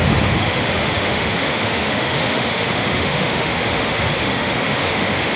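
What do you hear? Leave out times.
Whitewater rapid of a river rushing steadily, a dense hiss of churning water.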